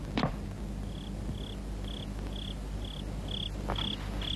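One sharp click, then a cricket chirping in short, evenly spaced pulses about twice a second.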